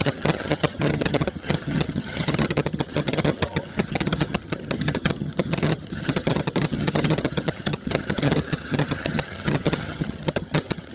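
Fireworks display at full barrage: a dense, unbroken run of bangs and crackles from many shells bursting, several reports a second.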